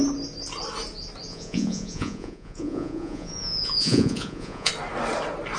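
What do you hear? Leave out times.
Close-up wet eating sounds, chewing, lip smacks and clicks, as a mouthful of curry and rice is eaten by hand. Behind them a bird chirps.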